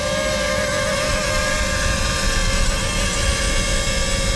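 DJI FPV drone on Master Airscrew Ludicrous propellers hovering close by: a steady multi-tone propeller whine that wavers slightly, over a gusty low rumble of wind. It grows louder as the drone comes in low near the landing pad.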